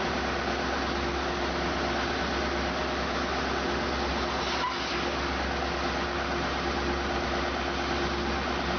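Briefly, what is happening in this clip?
Wide belt sander running with a steady hum as door frames feed through on its conveyor.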